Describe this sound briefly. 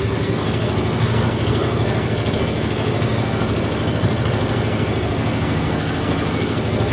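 Ship's diesel engine running with a steady low drone.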